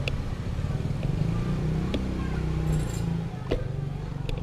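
A motor vehicle engine running close by, a low steady hum that swells slightly mid-way, with a few sharp clicks and rattles from a bicycle riding over a rough lane.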